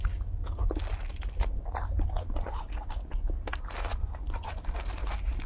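Crispy fried dough sticks (youtiao) crackling and crunching as they are handled and torn apart by hand, in a dense run of irregular crackles over a steady low hum.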